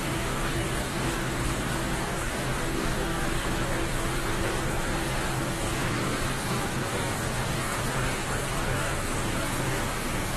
while strolling around in the Melje industrial area, i accidentally entered a private company's property. after a minute of recording the noise of an exhaust or ventilation, a guard came and threw me out.
(SD702 DPA4060)